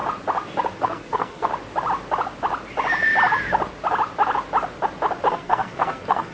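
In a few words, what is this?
guinea pig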